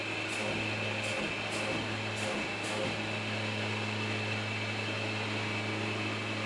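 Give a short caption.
CNC flatbed cutting plotter cutting EVA foam, running in a steady hum with a high whine. Sharp clicks come now and then.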